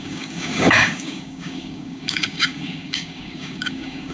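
Steel coaster-brake hub parts being handled, giving a few faint, sharp metal clicks about halfway through. A short rushing noise comes about a second in, over a low steady hum.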